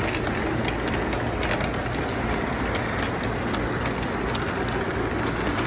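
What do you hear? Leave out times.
Electric model train running on its track: a steady rumble of the motor and rolling wheels with many small irregular clicks from the wheels on the rails.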